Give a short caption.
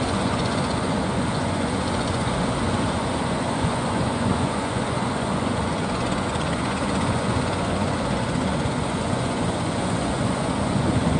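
Steady rumbling noise of strong wind buffeting the microphone, mixed with surf.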